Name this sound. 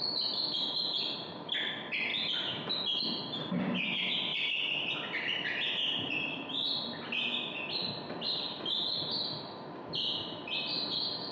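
bird calls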